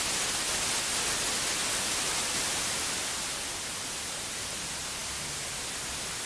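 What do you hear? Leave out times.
Hiss of static from an untuned television.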